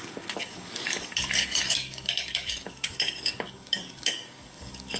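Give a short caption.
Knife and fork scraping and clinking on a plate as cooked lamb ribs are cut apart, in irregular strokes with short pauses between them.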